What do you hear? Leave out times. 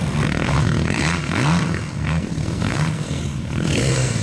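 Motocross dirt-bike engines revving up and down as the bikes race past, the pitch rising and falling with the throttle.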